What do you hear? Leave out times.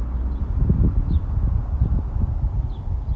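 Wind buffeting an outdoor microphone in gusts.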